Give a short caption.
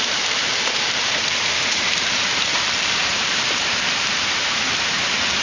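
Hail falling steadily on concrete steps and pavement: a dense, even hiss made of countless tiny ticks of ice pellets striking hard ground.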